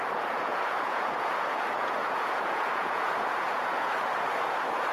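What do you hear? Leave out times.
Steady roar of tyres, wind and traffic from a car driving at highway speed through a road tunnel, picked up by a camera at the open sunroof.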